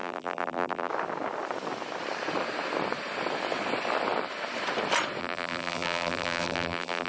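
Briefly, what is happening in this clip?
Caterpillar tracked excavator's diesel engine working under load as it digs dry soil and loads a dump truck.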